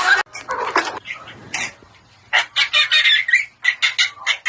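Short, rapid animal calls in two runs of about a second each, starting about two and a half seconds in.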